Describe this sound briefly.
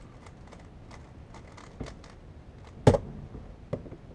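A 3x3 Rubik's Cube being turned fast in a speed-solve: a long run of quick plastic clicks and clacks from the layers turning.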